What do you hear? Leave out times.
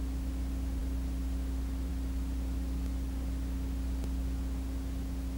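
Steady low electrical hum made of a few fixed tones, with faint hiss and no other sound; it does not change at all.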